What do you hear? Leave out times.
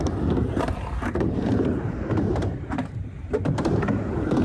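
Skateboard rolling on a quarter-pipe ramp: wheel rumble with several sharp clacks of the board.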